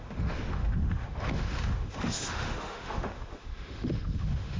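Pedal-drive fishing kayak moving through open sea: water slapping irregularly against the plastic hull, with wind rumbling on the microphone.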